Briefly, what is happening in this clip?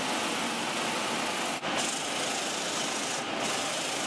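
Industrial edge-binding sewing machine running fast, stitching binding tape around a quilt's edge with a dense, rapid mechanical chatter. The sound drops out briefly several times.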